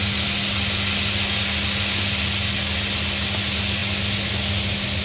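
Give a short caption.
Garlic sizzling in hot fat in a frying pan.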